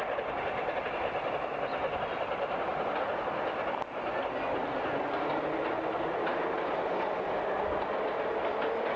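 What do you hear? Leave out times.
LNER A4 Pacific steam locomotive 4468 Mallard approaching, a steady rushing sound of its working.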